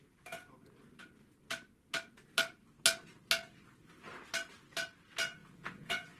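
Blacksmith's hammer striking hot iron on steel: about fifteen light blows, roughly two a second and slightly uneven, each with a short metallic ring at the same pitch, as the trivet's legs are bent and shaped.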